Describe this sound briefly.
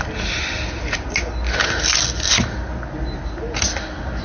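Glued back cover of a Xiaomi Redmi smartphone being pried open with a thin wire and a plastic pick: scratchy, rasping tearing of the softened adhesive, with a few sharp clicks.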